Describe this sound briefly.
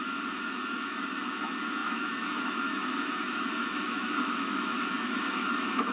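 Steady hiss and hum from an old videotape soundtrack, with no distinct event.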